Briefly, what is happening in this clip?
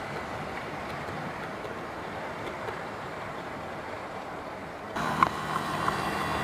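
Model railway trains running on the layout's track: a steady rumble of wheels on the rails with small clicks as they cross rail joints.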